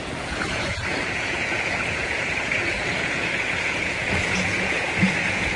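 Steady rushing outdoor ambient noise, with a soft knock about five seconds in.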